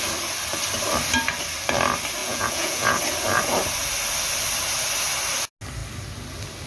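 Finely chopped onions sizzling in hot oil in an aluminium kadhai, with a steel ladle stirring and now and then scraping the pan; the onions are being fried just until their raw taste is gone. The sound cuts out for a moment after about six seconds, then the sizzle goes on a little quieter.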